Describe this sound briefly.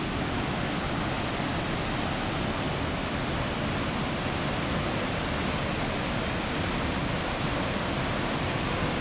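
White water of the Athabasca River rushing over Athabasca Falls and through the rock gorge: a steady, even rushing noise.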